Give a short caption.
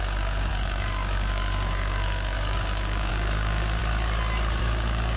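Farmtrac 6055 tractor's diesel engine running steadily under heavy load as it drags an 8x8 disc harrow through ploughed soil.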